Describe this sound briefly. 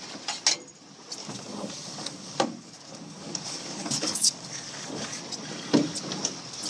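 Wind buffeting the microphone and water rushing along the hull of a Tasar dinghy under sail, with scattered sharp knocks and clicks throughout.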